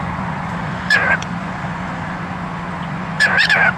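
Cockatiel chirping: one brief chirp about a second in, then a quick run of short chirps near the end.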